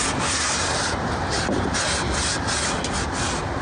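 Cloth rag wiping over the truck's engine-bay panels and trim, a run of irregular rubbing strokes.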